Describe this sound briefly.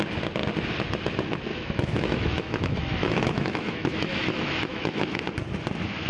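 Fireworks display going off: a dense, continuous run of bangs and crackles from shells bursting overhead.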